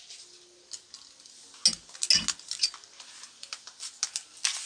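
Clothes on hangers being handled: two sharp clicks about one and a half seconds in, then scattered light ticks and rustling of a beaded dress.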